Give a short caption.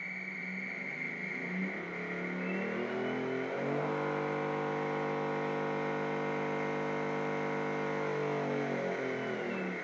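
Nidec Unimotor brushless DC servo motors, coupled shaft to shaft, whining as they spin up under torque control to about 3,000 rpm.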